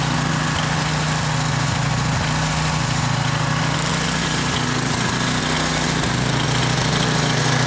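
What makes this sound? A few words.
snowblower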